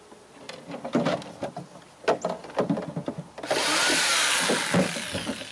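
Knocks and clicks from a plastic cooler lid being handled, then a Skil jigsaw runs in a single loud burst of about a second and a half, nearly three and a half seconds in, and stops.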